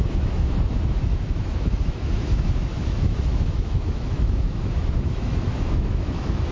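Gusty wind buffeting the microphone over the steady wash of surf breaking on the shore.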